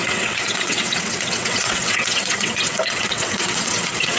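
Hot mustard oil sizzling in a nonstick wok as a tempering of nigella seeds, dried red chilli and sliced garlic fries, a steady hiss with many small crackles and pops.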